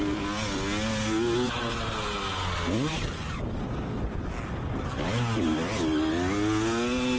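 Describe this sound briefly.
1999 Honda CR250R's single-cylinder two-stroke engine revving hard and falling back over and over while the bike is ridden.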